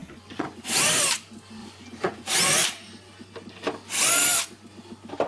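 Cordless drill run in four short bursts about a second and a half apart, the motor's whine rising and falling in pitch with each trigger pull. Light clicks come between the bursts.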